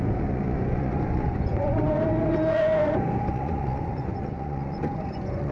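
Go-kart engines running at racing speed, with wind rushing over the onboard microphone. An engine whine swells louder about one and a half to two and a half seconds in, then settles back.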